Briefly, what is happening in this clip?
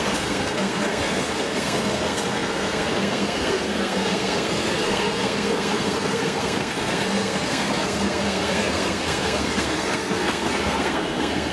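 A freight train's tank cars and covered hoppers rolling past at close range: loud, steady noise of steel wheels running on the rails.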